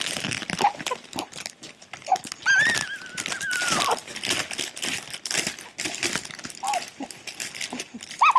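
Plastic packaging crinkling and rustling as a hair bundle is unwrapped, with a few short high-pitched whines in between and a louder rustle near the end.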